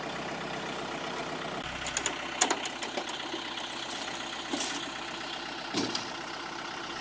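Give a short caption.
Kubota M6040SU tractor's diesel engine idling steadily.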